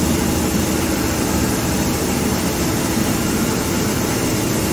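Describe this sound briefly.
A Haas EC-400 horizontal machining center running under flood coolant, heard through its closed enclosure.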